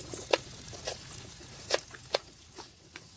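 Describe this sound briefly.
Chicken and sliced onion sizzling as they fry in a small metal camping pan, with sharp clicks of a utensil against the pan as they are stirred.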